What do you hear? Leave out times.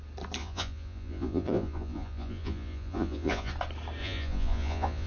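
Cellophane wrapper on a new cassette case being torn open along its tear strip and peeled off: scattered crinkles and sharp clicks of thin plastic film.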